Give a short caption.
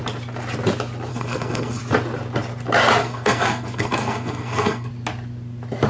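Cardboard box being torn open and a clear plastic package slid out and handled.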